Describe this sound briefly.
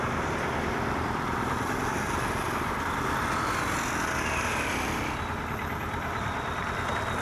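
Slow motorcycle and tricycle traffic heard from a motorcycle riding at low speed: a steady blend of small engines and road noise.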